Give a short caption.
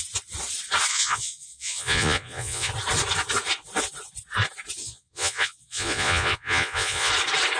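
Dense clicking, rattling and scraping of hundreds of tiny Nanodots neodymium magnetic balls being squeezed and worked by hand.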